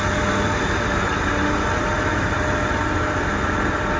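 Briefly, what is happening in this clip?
Engines of a BEML BE1000 mining excavator and BEML BH60M dump trucks running steadily: a constant low rumble with a steady whine over it.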